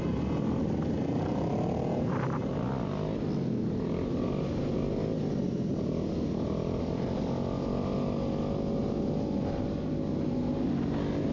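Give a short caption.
Motorcycle engines running under way on a group ride, their pitch slowly rising and falling with the throttle over a steady low rumble.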